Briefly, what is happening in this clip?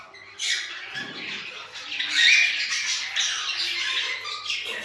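Cockatiels squawking and chirping, a near-continuous stream of short, shrill calls with hardly a pause.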